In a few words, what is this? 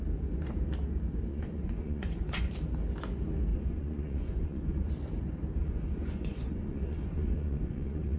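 paper handling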